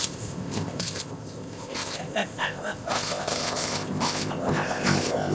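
Low chatter of a roomful of people, with repeated quick shutter clicks from DSLR cameras, several a second at times.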